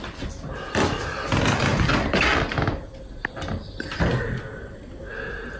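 Kittens running and playing on a wooden parquet floor: scuffling paws with three sharp thumps, about 1, 2 and 4 seconds in.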